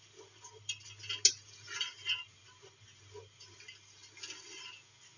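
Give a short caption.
A spoon stirring soaked black chickpeas in masala in an aluminium pressure cooker: scattered scrapes and light knocks against the pot.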